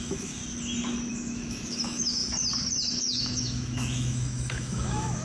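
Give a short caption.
Outdoor waterside ambience: a steady high-pitched insect drone.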